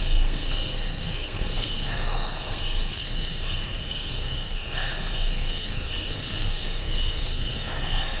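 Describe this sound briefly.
Crickets chirping steadily.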